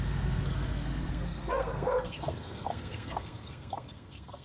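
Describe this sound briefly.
Hen clucking.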